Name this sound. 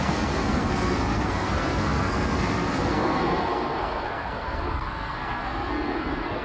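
train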